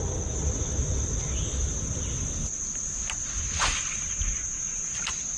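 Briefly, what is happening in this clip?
Insects singing a steady high-pitched drone.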